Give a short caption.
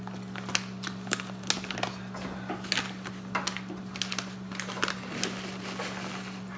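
Package of frozen shredded cheese crinkling as it is handled and the lumps are broken up: irregular rustles and clicks over a steady low hum.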